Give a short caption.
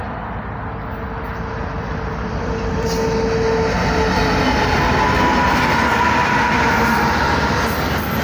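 Loaded coal train passing close by.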